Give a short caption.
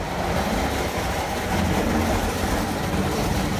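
Prewar Lionel O gauge tinplate trains running on three-rail track: a steady rattle and rumble of wheels with an electric motor's hum.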